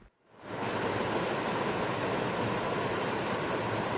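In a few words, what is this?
stream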